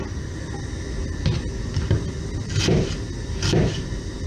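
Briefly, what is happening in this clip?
A kitchen knife and wooden cutting board.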